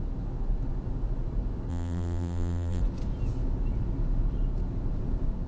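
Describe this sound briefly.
Car cabin road noise while driving slowly: a steady low rumble of engine and tyres, with occasional light clicks and knocks.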